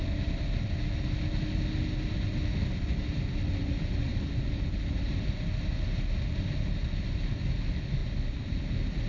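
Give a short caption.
A vehicle's engine running steadily while under way, its pitch drifting slowly up and down with the revs, over heavy rumble and wind noise.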